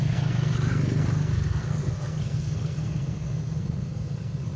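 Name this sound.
engine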